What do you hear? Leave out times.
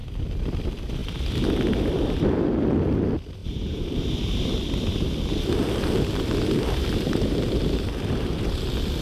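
Wind buffeting the microphone of a helmet camera on a skydiver flying a parachute canopy.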